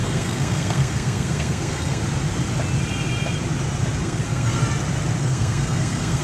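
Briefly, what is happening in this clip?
Motorbike and car street traffic: a steady low engine rumble, with a few short, high horn toots.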